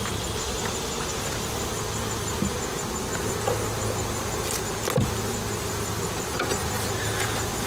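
Honey bees buzzing faintly around an open hive, with a few sharp knocks of the wooden frame against the hive box as a frame is lifted out. The loudest knock comes a little past halfway.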